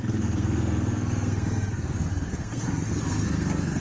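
Motorcycle engine running steadily while the bike is ridden, heard from the rider's seat.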